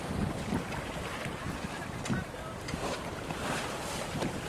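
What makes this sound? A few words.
wind and water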